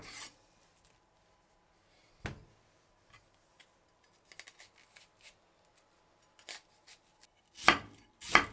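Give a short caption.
Kitchen knife cutting an onion on a wooden cutting board, each stroke ending in a knock of the blade on the wood.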